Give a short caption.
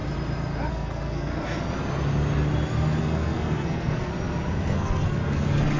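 Volvo B10MA articulated bus heard from inside the passenger cabin while under way: its straight-six diesel running steadily under a thin whine that rises slowly in pitch as the bus gathers speed.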